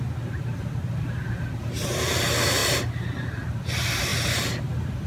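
A person blowing hard by mouth onto wet acrylic pour paint to push it outward: three breathy blows, the first ending just after the start, one about two seconds in and one about four seconds in, over a low steady hum.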